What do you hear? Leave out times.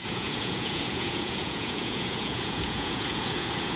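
Steady outdoor bush ambience: a constant high thin hum over a soft hiss.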